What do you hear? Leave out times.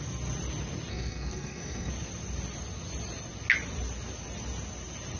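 Monkey tree frog (Pithecopus nordestinus) calling.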